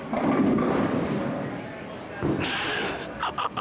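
Bowling ball hitting the pins: a sudden crash of pins clattering, fading over about two seconds. A short rush of noise follows near the end.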